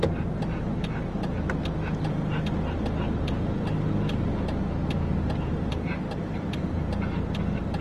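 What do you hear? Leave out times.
Low, steady car engine and road rumble heard from inside the cabin.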